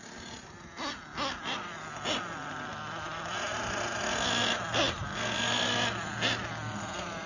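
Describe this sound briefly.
Traxxas T-Maxx nitro RC monster truck's .28 nitro engine running as the truck is driven.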